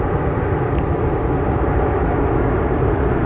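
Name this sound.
airplane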